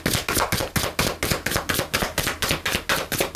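A deck of tarot cards being shuffled by hand, the cards slapping together in a quick, even rhythm of about six strokes a second.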